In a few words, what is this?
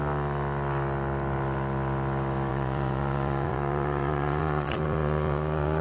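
scooter engine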